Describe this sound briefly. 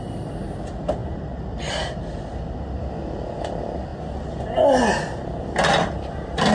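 A man's forceful breaths and grunts of effort while lifting dumbbells.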